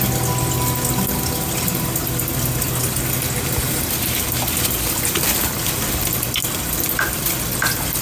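Water trickling and dripping, with scattered small clicks and knocks; a few short squeaky blips near the end.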